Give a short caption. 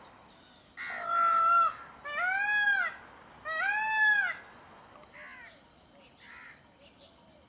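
Indian peacock calling: loud, arched honks in bursts of three, four bursts with pauses between. The later bursts open with a flatter, lower note.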